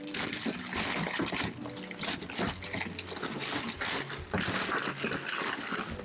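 Clear plastic bag crinkling and rustling in irregular crackles as it is handled and pulled at around an RC car's body shell.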